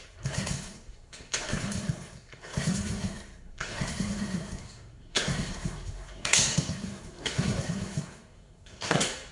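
Honda QA50 minibike's small 49cc four-stroke single being kick-started over and over, about eight kicks roughly a second apart. Each kick turns the engine over in a brief burst that dies away, and the engine does not keep running.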